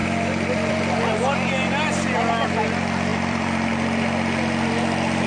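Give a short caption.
A steady, even engine drone, the noisy portable floodlight running, under the talk of people nearby.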